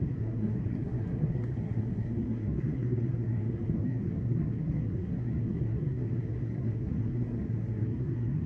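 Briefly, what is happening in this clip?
Steady low roar of cabin noise inside an Airbus A330-900neo on approach, from airflow and its Rolls-Royce Trent 7000 engines.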